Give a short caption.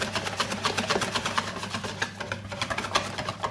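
Wire whisk beating crepe batter in a plastic bowl: rapid scraping and clicking of the wires against the bowl.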